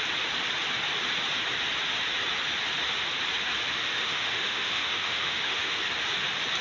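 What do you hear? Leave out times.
Heavy rain falling steadily on garden foliage and a wet dirt path, an even hiss with no breaks.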